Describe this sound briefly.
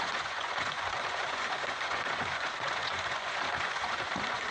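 Steady rain falling, with a dense scatter of small drop hits ticking over an even hiss.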